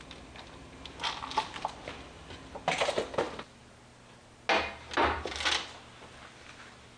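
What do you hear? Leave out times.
Grated cheese pattering faintly as it is shaken from a bowl onto a halved loaf of bread.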